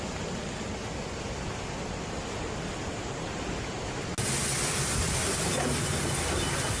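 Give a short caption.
Steady rush of swollen brown floodwater surging past.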